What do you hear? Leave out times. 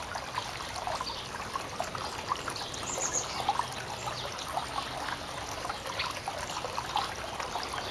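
Water trickling and splashing down a stacked-rock garden fountain.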